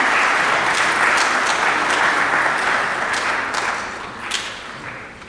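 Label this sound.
applause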